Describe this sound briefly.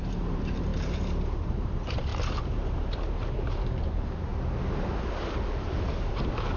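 Wind buffeting the microphone and sea noise over the steady low hum of a boat's engine.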